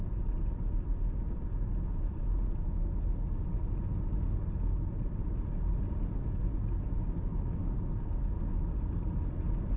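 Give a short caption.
Steady low rumble of a car driving along a paved road: tyre and engine noise.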